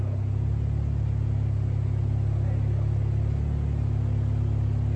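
Honda K20 four-cylinder engine, swapped into an EG Civic, running steadily with a loud, low, even drone.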